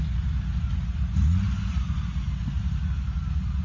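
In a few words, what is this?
truck engine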